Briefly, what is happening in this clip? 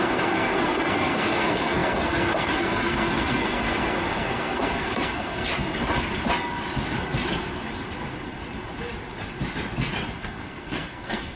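Passenger coaches of a departing train rolling away, their wheels clicking over rail joints and points.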